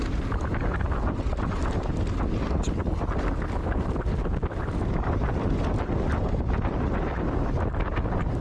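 Heavy, steady wind noise buffeting the microphone of a camera riding along on a mountain bike, with scattered short clicks and rattles over it.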